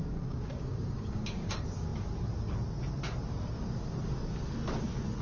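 Steady low rumble of a spray booth's ventilation running, with a few light clicks and knocks.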